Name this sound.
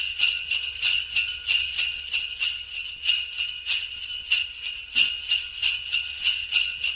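sleigh bells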